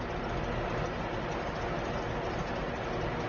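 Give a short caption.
Portable pancake air compressor running steadily.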